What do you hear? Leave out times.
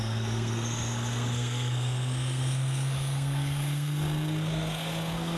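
Compound-turbocharged Cummins diesel making a full-load dyno pull.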